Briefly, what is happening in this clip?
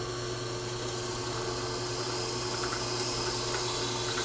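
Drill press running steadily, its motor hum constant, as the bit drills pilot holes through a flat-stock steel plate.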